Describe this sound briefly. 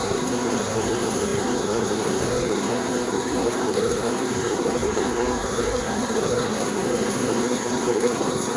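Two-head CNC leather sewing machine stitching at a steady speed with an even mechanical hum.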